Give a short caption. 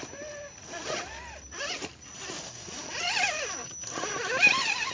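Electric motor and geared drivetrain of a radio-controlled scale rock crawler whining, the pitch wavering up and down with the throttle as it climbs over boulders, with several sharp knocks of tyres and chassis on rock.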